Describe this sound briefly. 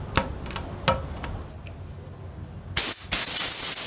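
Thin metal pick scratching and ticking against the carbon-caked electrode end of an old spark plug clamped in a steel vise, in short irregular scrapes.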